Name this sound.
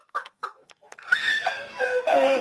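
laughter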